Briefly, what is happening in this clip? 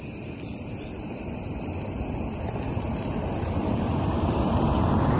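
Insects chirring in a steady high-pitched drone.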